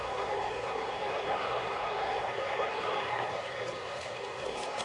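Electric meat grinder (Meat Your Maker) running steadily under load as it grinds ice-cold cubed pork shoulder through a 10 mm die, a constant motor and gear whine. A few sharp knocks come just before the end.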